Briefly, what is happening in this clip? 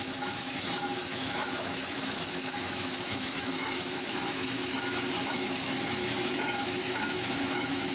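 Motor-driven coffee wet-processing machinery running steadily, a constant machine hum under a loud rushing noise like flowing water.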